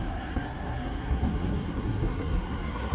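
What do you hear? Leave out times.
Siemens Desiro electric multiple unit pulling away.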